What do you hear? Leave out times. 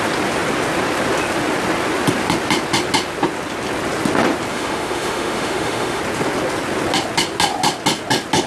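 Hammer driving nails into a wooden board.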